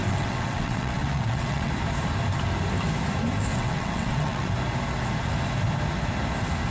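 Steady low background rumble with a faint, constant high-pitched whine, and a few faint ticks.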